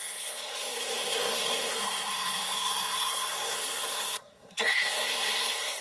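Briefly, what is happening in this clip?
Bandsaw running and cutting through a green hackberry log: a steady motor hum under the hiss of the blade in the wood.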